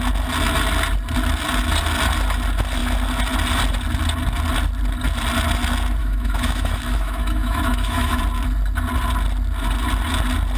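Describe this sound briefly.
Mitsubishi Lancer Evolution IX rally car's turbocharged four-cylinder engine running hard on a gravel stage, heard from inside the cabin.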